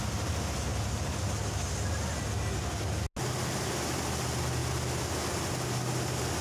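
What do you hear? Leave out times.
River taxi boat's engine running steadily under way.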